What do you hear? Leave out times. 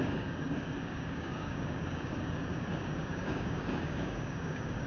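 Pullman-Standard R46 subway train running through a tunnel: a steady rumble of wheels on the rails, with a few sharp knocks over rail joints.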